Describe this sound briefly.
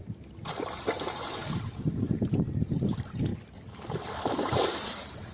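A large hooked carp thrashing at the surface of shallow water as it is hauled to the bank.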